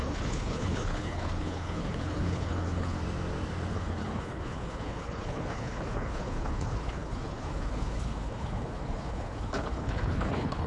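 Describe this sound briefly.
Steady city traffic rumble.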